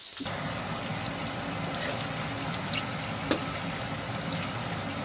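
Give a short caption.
Chicken skins deep-frying in oil: a steady sizzle with scattered sharp crackles and pops.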